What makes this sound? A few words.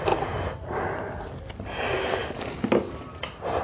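slurping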